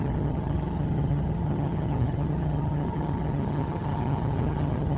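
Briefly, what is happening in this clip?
A vehicle's engine and road noise as it drives slowly along a narrow road: a steady low drone that swells a little now and then.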